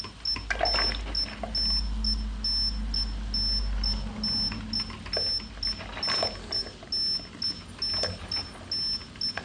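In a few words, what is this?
coffee maker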